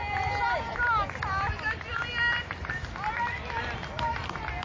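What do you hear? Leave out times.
Several young people's voices talking and calling at once, overlapping and too indistinct to make out, with scattered soft footfalls of runners on grass.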